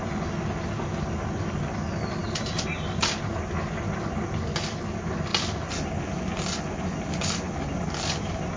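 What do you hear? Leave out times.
Onions being sliced against an upright iron floor blade (a Nepali chulesi).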